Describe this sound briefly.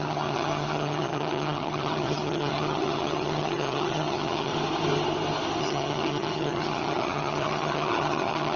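Electric tank-mounted air compressor running steadily, with an even motor-and-pump hum, pumping air into its tank and building pressure.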